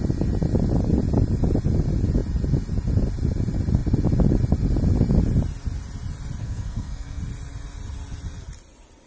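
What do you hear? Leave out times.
Small battery-powered handheld misting fan running, its air stream buffeting the microphone with an uneven rumble over a faint high motor whine.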